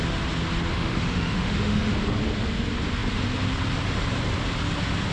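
Outboard motor running steadily at speed, with a low engine tone beneath a loud, even rush of water and wind.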